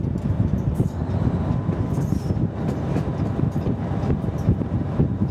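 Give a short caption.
Diesel locomotive 401Da-131 running along the track: steady engine and running-gear noise, with irregular clacks from the wheels on the rails.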